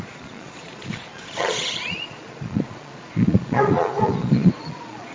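German Shepherd puppy barking nervously, a quick cluster of low barks a little past the middle, at a flower pot blown about by the wind.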